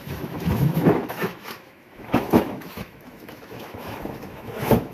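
Rummaging through a box of assorted items: irregular knocks, clunks and rustles, with sharper knocks about two and a half seconds in and near the end.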